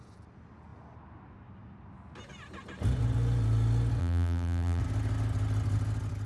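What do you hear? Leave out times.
Kawasaki Ninja ZX-10R inline-four engine being started.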